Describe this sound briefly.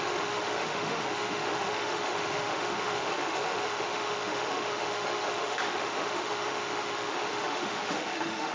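Metal lathe starting up and running steadily with a hum of many steady tones, turning a welded steel ring in the chuck while the tool machines the face of one of its spokes.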